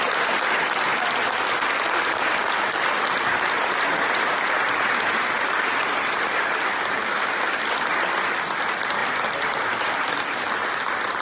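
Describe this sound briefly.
Congregation applauding.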